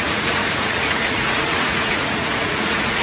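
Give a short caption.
Horizontal hydraulic baler running: a steady machinery din with several constant hum tones from its motor and hydraulic pump.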